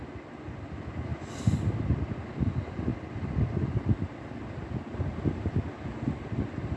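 City street background noise: a low, uneven rumble, with a short hiss about one and a half seconds in.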